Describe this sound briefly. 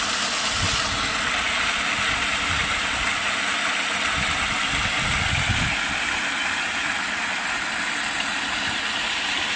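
Paddle wheel aerator churning and splashing pond water, with the steady hum of its 48-volt solar-powered electric drive.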